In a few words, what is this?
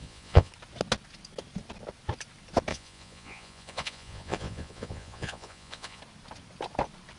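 handling objects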